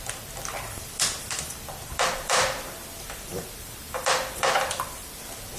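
A pug chewing a hard-candy lollipop: a handful of sharp, irregular clicks and clacks as the candy knocks against its teeth and the crate floor.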